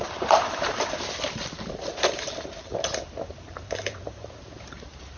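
A person chewing and crunching food close to the microphone, with a sharp bite about half a second in and then scattered softer crunches and mouth noises.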